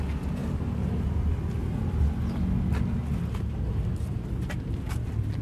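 Steady low outdoor rumble with scattered light taps and clicks, and a man's voice starting just at the end.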